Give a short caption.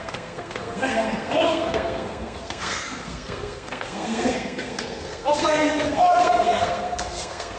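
Men shouting encouragement in an echoing stairwell, mixed with the knocks of boots on the stairs as a firefighter in turnout gear climbs.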